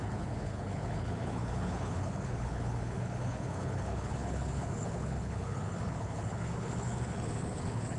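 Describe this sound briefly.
Water-taxi canal boat's engine running loud and steady under way, with water rushing past the hull.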